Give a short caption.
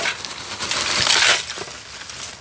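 Lumps of charcoal poured out of a sack around upturned metal buckets.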